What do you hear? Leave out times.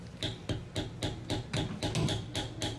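A mallet striking a steel leather-stamping tool into saddle leather, hand tooling a pattern.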